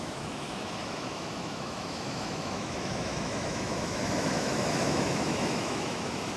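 Machine-made surf in a wave pool: a steady rush of breaking whitewater, swelling a little about four seconds in.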